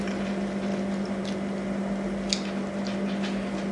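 Mouth sounds of chewing a bacon cheeseburger: a few short wet clicks and smacks, the sharpest about halfway through. Under them runs a steady low hum.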